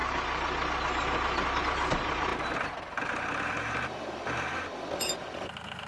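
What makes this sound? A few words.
tractor engine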